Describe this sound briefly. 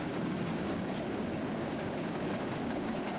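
Freight cars of a long mixed freight train rolling past: the steady noise of steel wheels on the rails.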